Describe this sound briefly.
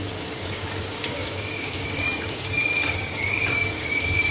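Chana dal dhokha pieces shallow-frying in hot oil in a nonstick pan: a steady sizzle, with a silicone spatula now and then nudging and turning them.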